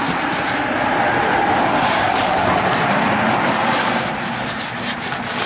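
A passing vehicle, its noise swelling to a peak about two seconds in and then fading away.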